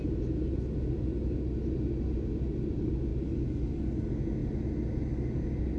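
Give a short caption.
Steady low rumble of a Boeing 737-800's CFM56-7B turbofan engines and rushing air, heard inside the cabin during the climb after takeoff.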